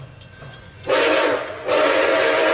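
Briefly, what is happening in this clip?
Nickel Plate Road 765's steam whistle sounding a chord of several tones in the grade-crossing pattern: two long blasts, a short one and a final long blast. A low rumble and hiss from the approaching 2-8-4 Berkshire steam locomotive runs underneath.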